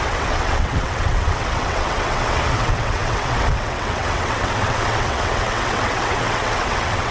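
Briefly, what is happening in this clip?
Water rushing steadily over a low concrete weir and down its stepped, rocky spillway: a loud, continuous wash.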